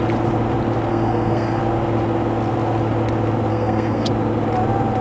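Cabin noise of a 2002 Jaguar X-type 2.5 cruising: the 2.5-litre V6 drones at a steady pitch over a steady hiss of tyres on the road.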